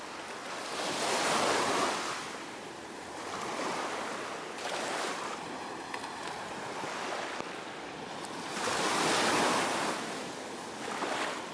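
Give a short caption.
Small waves breaking at the edge of a steep sandy beach and washing up and back over the sand.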